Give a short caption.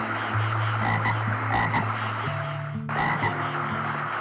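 Toads calling in a dense, continuous chorus of croaking trills.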